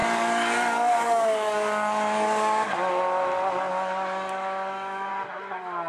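Renault Clio 3 Cup race car's four-cylinder engine at high revs as the car accelerates through a bend and away up the hill. The pitch drops suddenly about two and a half seconds in with an upshift, and the note fades and wavers near the end as the car pulls away.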